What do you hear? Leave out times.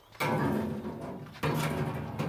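Welded wire mesh clanking and rattling as it is cut and bent with hand tools.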